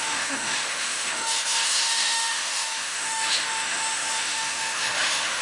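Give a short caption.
Steady hiss and high whine of an electric blower motor running without a break.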